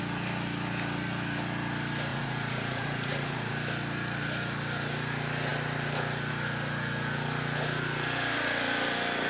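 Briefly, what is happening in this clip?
A pressure washer's small engine running steadily after starting.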